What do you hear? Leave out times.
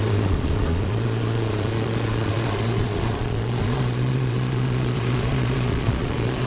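Turbocharged 1.8-litre four-cylinder of a Mazdaspeed Miata.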